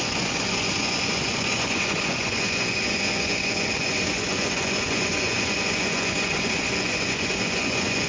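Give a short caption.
Propeller aircraft's engine and propeller running steadily in flight, heard from inside the cabin as a loud, unbroken drone with a constant high whine.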